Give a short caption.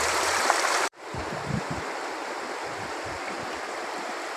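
Shallow, rocky river running with a steady, even rush of water.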